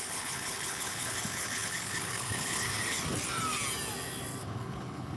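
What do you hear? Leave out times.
Handheld angle grinder with its disc grinding steadily on the cast-metal body of a truck rear-spring trunnion saddle seat.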